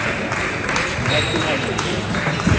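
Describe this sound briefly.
Scattered sharp clicks of table tennis balls striking bats and tables as play goes on at other tables, over a steady murmur of voices in the hall.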